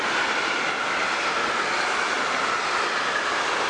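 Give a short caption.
Container freight train hauled by an electric locomotive passing close by.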